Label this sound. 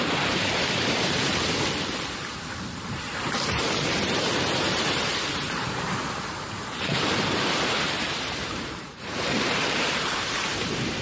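wind and waves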